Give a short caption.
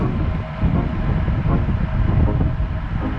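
Steady road and wind noise from riding on the road: a loud, continuous low rumble with a faint steady hum.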